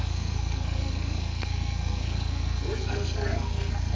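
Hummer H3 engine idling with a steady, even low rumble. People talk faintly near the end.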